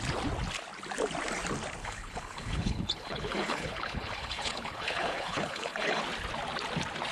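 Kayak paddle strokes splashing and dripping in the water, with wind buffeting the microphone in low gusts, strongest near the start and about two and a half seconds in.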